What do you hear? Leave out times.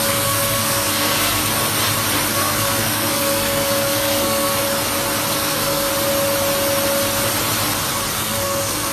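Vertical plastic colour mixer running: a steady machine hum with several held tones over a continuous rush of noise. One mid-pitched tone fades out and comes back a couple of times.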